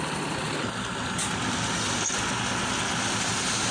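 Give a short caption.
Heavy diesel engines of a dump truck and a crawler bulldozer running steadily.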